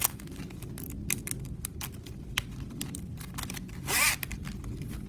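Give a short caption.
9 mm plastic strapping band being woven by hand: the stiff strips crinkle, scrape and click as they are pulled and slid through the woven squares.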